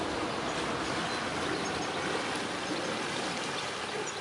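Water churning and trickling steadily around a motor cruiser, with a boat engine running low beneath it.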